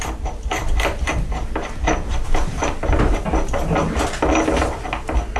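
Steel nut being turned by hand off the threaded arbour of a spindle moulder cutter block: a run of light metallic clicks and scrapes, several a second.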